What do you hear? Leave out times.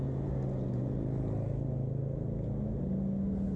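Motor vehicle engines running, a steady low rumble with a slowly shifting engine note.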